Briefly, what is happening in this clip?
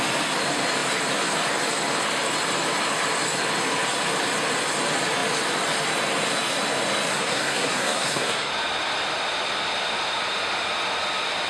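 F-35 fighter's Pratt & Whitney F135 turbofan running steadily on the ground.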